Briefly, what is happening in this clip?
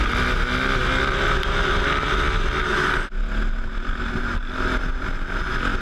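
KTM 450 EXC enduro bike's single-cylinder four-stroke engine under way, heard from the rider's helmet. It revs up and down as the bike speeds along a dirt trail.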